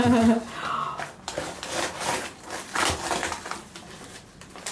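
Paper packing material rustling and crinkling as a plant is unwrapped from a cardboard box, with a few brief knocks among it.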